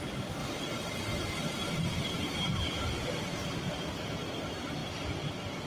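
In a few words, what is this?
train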